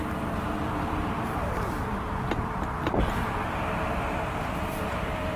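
Tesla Model 3 power window motor running as the frameless glass slides through its door seals: a quiet, steady hum with no squeak, the seals having just been treated with a rubber seal conditioner that has cured the squeaking. The hum winds down and stops about one and a half seconds in. A single click comes about a second later, then the window motor hums again until the end.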